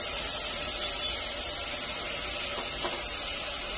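Steady high hiss with no change in level, and one faint tap about two and a half seconds in.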